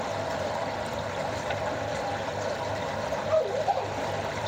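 Water sloshing and splashing in a plastic bucket as hands work through it to catch a fish, over a steady trickle of water, with two sharper splashes about three and a half seconds in.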